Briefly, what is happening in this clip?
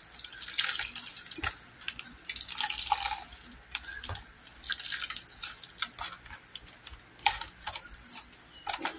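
Hands squeezing and kneading wet grated coconut in water, with irregular squelching and dripping as the coconut milk is wrung out.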